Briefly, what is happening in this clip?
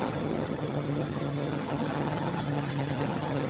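Battambang norry (bamboo train) running along the rails: the steady drone of its small engine mixed with the rattle and clatter of its wheels on the track.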